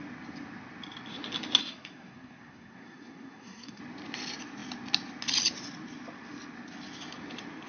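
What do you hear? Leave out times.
Stiff paper parts being handled, aligned and pressed with fingers and metal tweezers.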